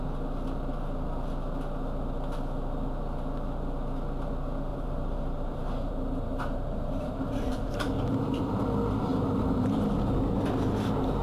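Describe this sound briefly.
Mercedes-Benz Citaro G C2 articulated bus's engine idling with a steady low hum and a faint whine.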